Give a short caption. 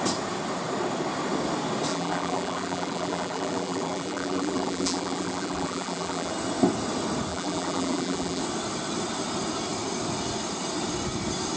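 Train running along the track with a continuous rumble and repeated clicks and knocks from the wheels and rail joints.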